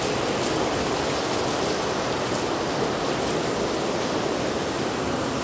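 A steady, even rushing noise with no pauses or rhythm, like rain or running water.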